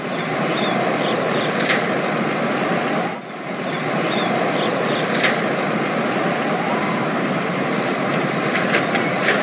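Street ambience bed: a steady rumble of distant traffic with faint high chirps and a few light clicks, dipping briefly about three seconds in.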